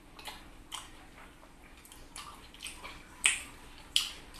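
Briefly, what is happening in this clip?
Close-up mouth sounds of eating rambutan: wet smacks, squelches and sharp clicks as the skins are bitten open and the juicy flesh is chewed, at irregular intervals.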